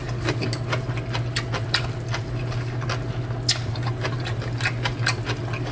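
Soft, irregular clicks of chewing and mouth noises, several a second, over a steady low hum.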